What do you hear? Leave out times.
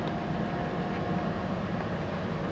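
Steady outdoor background rumble with a low hum, with a few faint sharp clicks.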